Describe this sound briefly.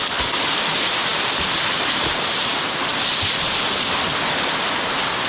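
River whitewater rushing steadily.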